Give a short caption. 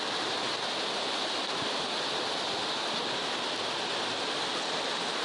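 Steady rushing and burbling of a shallow stream's flowing water.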